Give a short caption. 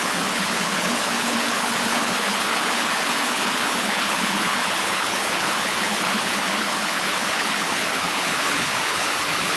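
Steady rushing noise of 00 gauge model trains running on the track.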